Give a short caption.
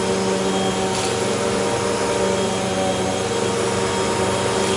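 Hoover WindTunnel T-Series Purely Clean upright vacuum switched on.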